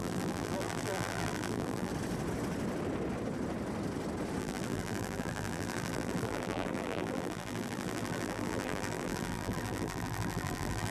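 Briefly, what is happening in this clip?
Small single-cylinder engine of a motorized snow tow idling steadily and without a break.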